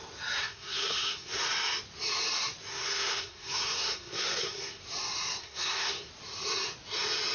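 A woman's exercise breathing: faint, rhythmic breaths in and out through the mouth, about two a second, keeping time with swinging arm movements.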